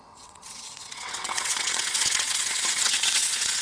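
Clamato-soaked steak searing in hot oil in a nonstick frying pan. The sizzling and crackling starts faintly about half a second in, then grows louder and steadier from about a second in, with a few sharp pops.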